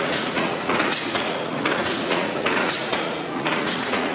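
500 indicated horsepower cross-compound steam mill engine running slowly: a regular clatter of its Corliss valve gear with steam hiss. The clatter comes in strokes a little under a second apart, with weaker ones between.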